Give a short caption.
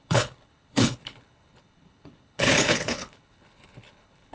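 Fabric being handled and shifted at the sewing machine.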